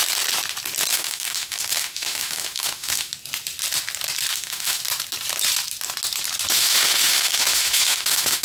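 Strips of small plastic bags holding round diamond-painting drills crinkling as they are handled. The crackling gets louder for a second or so about six and a half seconds in.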